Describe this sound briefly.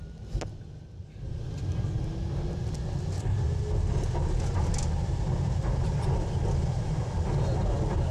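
MRT train pulling out of a station.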